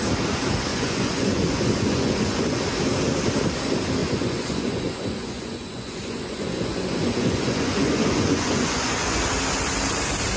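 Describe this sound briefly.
Large electric exhaust fans of a 900 kW bitcoin-mining building running at speed, a loud steady rush of moving air.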